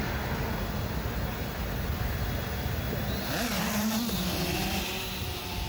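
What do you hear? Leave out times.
Cars passing on the road.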